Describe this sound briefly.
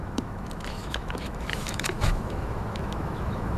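A person chewing a bite of almond chocolate bar, heard as scattered small clicks and crackles over a steady low outdoor rumble.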